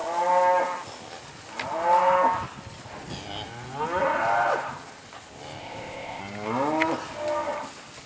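Cattle mooing: four separate moos, each about a second long, rising and then falling in pitch.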